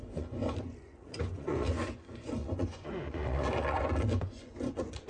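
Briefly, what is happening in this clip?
Irregular knocks, clicks and scraping from a large sulcata tortoise moving about.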